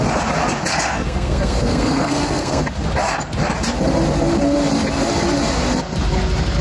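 LOVOL backhoe loader's diesel engine running and revving as the machine drives and turns over soft ground, with its pitch rising and falling.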